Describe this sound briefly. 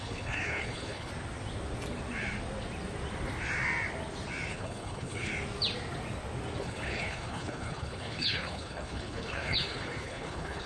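Crows cawing repeatedly at irregular intervals over a steady outdoor background hiss.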